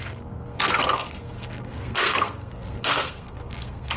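Four heavy crashing blows about a second apart, each with a short crunching tail, as the vintage Hamilton Beach blender is smashed. A steady low hum runs underneath.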